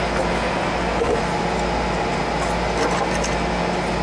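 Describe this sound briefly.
Light clicks and taps of small metal parts and tools being handled at a workbench while a PCB is fitted and soldered onto a BNC connector, over a steady low hum.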